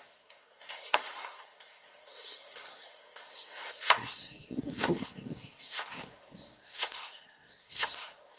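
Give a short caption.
Chef's knife chopping vegetables (red bell pepper, spring onions, garlic) on a wooden cutting board.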